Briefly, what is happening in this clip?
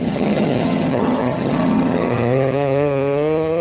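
Shifter kart's two-stroke engine at racing speed, revving up through the gears.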